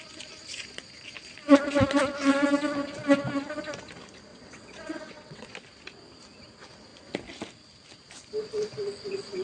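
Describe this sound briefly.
Honeybees buzzing around an open hive.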